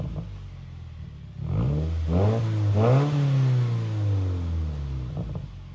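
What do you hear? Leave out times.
2018 Subaru WRX turbocharged 2.0-litre flat-four running through a Tomei Expreme Ti titanium exhaust. It is revved in a series of quick blips, each rising sharply and falling back slowly.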